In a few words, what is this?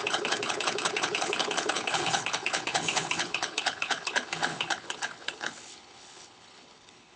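Stirling engine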